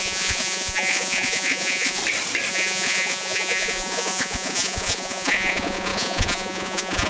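Steady, dense hissing noise, with a series of sharp metallic clicks and clinks in the second half.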